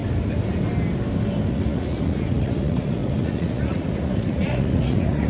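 Outdoor street ambience: a steady low rumble with faint voices of passers-by.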